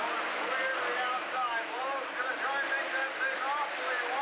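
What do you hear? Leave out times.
A pack of dirt-track Sport Modified race cars running at speed, with many engines overlapping, each rising and falling in pitch as the cars throttle through the turns. The sound is loud and continuous.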